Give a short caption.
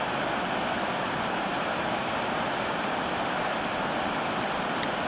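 Mountain river rushing over rocks and rapids: a steady, even rush of water.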